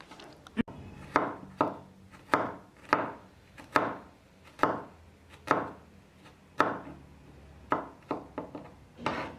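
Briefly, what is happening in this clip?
Chef's knife slicing garlic cloves on a plastic cutting board.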